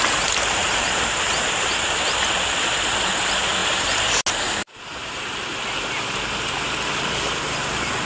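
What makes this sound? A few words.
outdoor ambience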